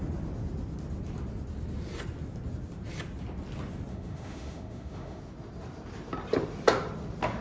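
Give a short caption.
Pencil rubbing and scratching as it marks a line along a metal speed square on plywood.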